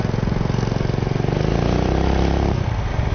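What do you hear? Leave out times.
Mini bike's small generator-type single-cylinder four-stroke engine running under way with a fast, steady putter.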